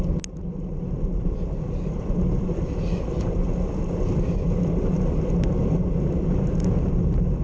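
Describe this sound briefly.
Steady wind rush on the microphone of a bicycle-mounted camera moving at around 37 km/h, with tyre noise from the wet road and a few sharp ticks.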